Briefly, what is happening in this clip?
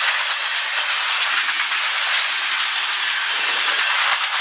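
A Canadian Pacific freight train's GE diesel locomotive sounds its horn at a level crossing.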